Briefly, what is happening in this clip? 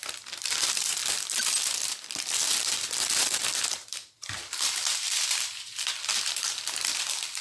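A small plastic bag crinkling and rustling as it is handled and filled with loose diamond-painting drills.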